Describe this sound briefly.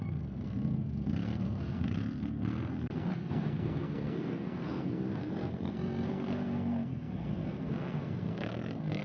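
Racing ATV engines revving up and down as quads accelerate hard along a dirt course.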